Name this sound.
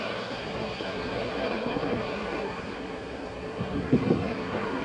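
jet aircraft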